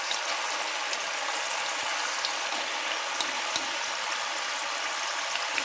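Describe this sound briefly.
Green chillies and curry leaves sizzling steadily in hot oil in a wok, with fine crackling, while a wire skimmer stirs them; they are nearly done frying.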